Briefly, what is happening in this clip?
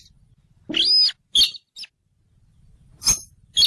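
Buff-banded rail calling.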